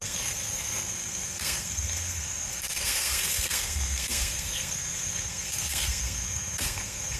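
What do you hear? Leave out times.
Machete chopping at branches and saplings.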